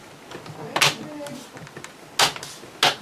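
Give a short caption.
Plastic clips of an HP Pavilion G7 laptop's screen bezel popping into place as it is pressed on along the screen's edge: about a dozen sharp clicks at uneven spacing.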